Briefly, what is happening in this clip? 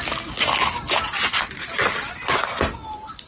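Clear plastic caramel wrappers and the caramel box crinkling as individually wrapped caramels are handled and unwrapped.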